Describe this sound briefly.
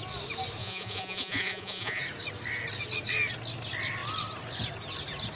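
Busy chorus of wild birds.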